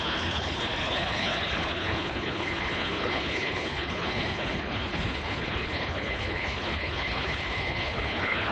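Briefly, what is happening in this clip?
Twin-engine Boeing 767 jet airliner at high power on its takeoff roll.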